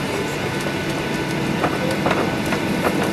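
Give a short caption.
Cabin noise of a Boeing 737-800 taxiing, heard over the wing: the steady hum of its CFM56 engines at low thrust, with frequent light knocks and rattles as the wheels roll over the taxiway.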